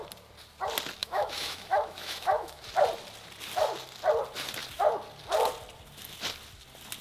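Walker coonhound barking over and over, about two barks a second, the barks thinning out near the end; the steady barking of a hound at a tree.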